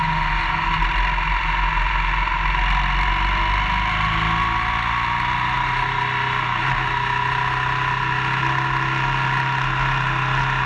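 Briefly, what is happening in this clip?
Motorcycle riding at road speed: a steady engine note that slowly dips and rises in pitch with the throttle, under continuous rushing wind and tyre noise.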